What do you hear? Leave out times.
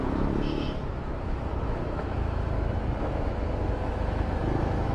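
Motorcycle riding on a road among traffic: steady engine and road noise.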